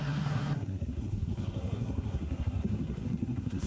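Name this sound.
off-road vehicle engine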